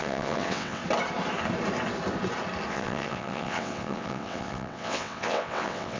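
Skateboard wheels rolling steadily over pavement, with two sharp wooden clacks from the board, one about half a second in and one about a second before the end.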